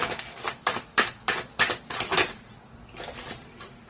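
A tarot deck being shuffled by hand: a quick run of crisp card clicks and snaps that stops about two and a half seconds in.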